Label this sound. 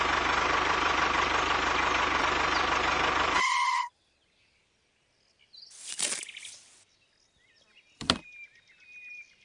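toy handling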